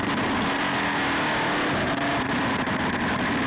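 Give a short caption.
Mini bike's small engine running loud and close, picked up by a camera on the bike.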